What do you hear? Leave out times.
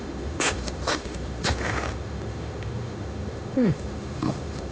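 Sneakers stepping and scuffing on a gritty asphalt driveway.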